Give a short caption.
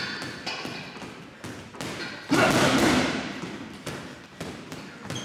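Boxing gloves striking a hanging heavy bag.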